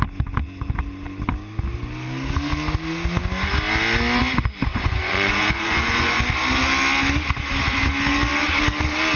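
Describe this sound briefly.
Onboard sound of a racing sidecar outfit's engine at speed, its pitch falling as it backs off into bends and climbing again as it accelerates out.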